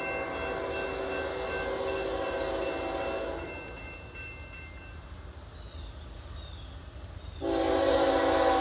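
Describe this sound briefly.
Air horn of Norfolk Southern ES44AC locomotive 8102 (Pennsylvania Railroad heritage unit) sounding the grade-crossing signal: long, long, short, long. The last long blast drops in pitch as the locomotive passes. Underneath, the rumble of the approaching train's engines grows louder.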